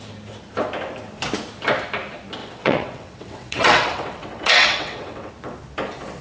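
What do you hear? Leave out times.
Irregular sharp clicks and clacks of a new ACDelco gas lift support strut's end fitting and its metal retaining clip being worked onto the mount of a Chevy Trailblazer's rear window glass, about ten in all.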